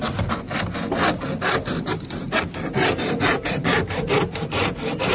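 Hand saw cutting through a black plastic water pipe, with quick, even back-and-forth strokes at about four a second.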